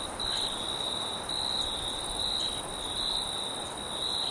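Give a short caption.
Crickets chirping at night: a steady, even run of high chirps, with a continuous higher-pitched insect trill above them and a soft steady hiss beneath.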